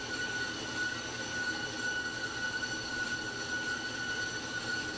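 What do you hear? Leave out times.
1997 Marvel MV460 APC tilt-frame vertical band saw cutting through rectangular steel tubing at an angle.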